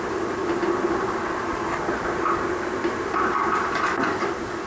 Yves Brunaud, Toulouse, France - metalic vibration 04
metal palisade moving by the action of the wind
ZOOM H4n